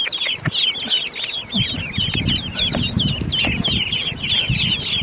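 Many ducklings peeping together in a continuous stream of rapid, high chirps. From about one and a half seconds in there is also low rustling and knocking as birds are handled in the basket.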